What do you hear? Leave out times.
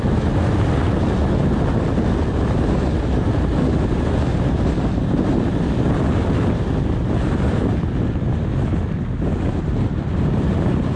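Steady wind buffeting on a GoPro action camera's microphone, with road noise from a car being driven.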